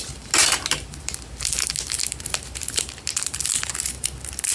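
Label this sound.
slime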